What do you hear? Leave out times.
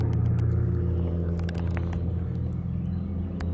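Extra aerobatic airplane's piston engine and propeller droning steadily, its pitch shifting slightly as it flies its manoeuvres.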